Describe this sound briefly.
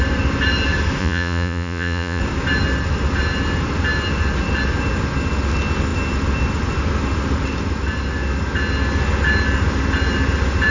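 Amtrak GE Genesis diesel locomotive hauling a Superliner passenger train as it approaches.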